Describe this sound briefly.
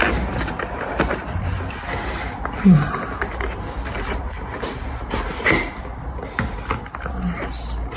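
Cardboard gift packaging being handled: a paper sleeve slid off a box and the box opened, with rubbing and rustling of card and a few sharp taps.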